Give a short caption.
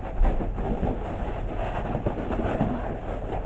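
Model train running on its track: a steady rumble with irregular clicking from the wheels and rails, and a few louder knocks.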